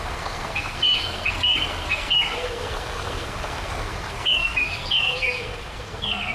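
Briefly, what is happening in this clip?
Small woodland birds chirping in short, quick phrases over a steady rush of running stream water.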